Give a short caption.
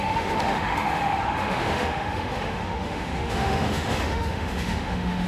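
Tomorrowland Transit Authority PeopleMover car running along its track, driven by linear induction motors: a steady rumble with a low hum that swells and fades as the car passes over the motors.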